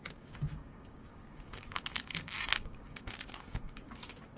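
Chrome trading cards sliding and scraping against one another as gloved hands slide them off a stack, in two short scratchy rustles near the middle with a few light clicks.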